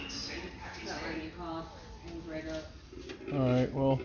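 Indistinct voices talking in the background, with a louder, low-pitched voice near the end.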